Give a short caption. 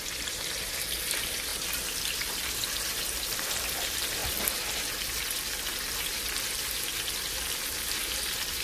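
Cornmeal-breaded catfish nuggets frying in hot oil in a cast-iron skillet: a steady sizzle.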